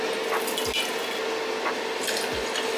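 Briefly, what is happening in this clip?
Milk tea poured into a tall drinking glass, trickling and splashing, with scattered light clinks and knocks of glass and a metal spoon against glass and the table.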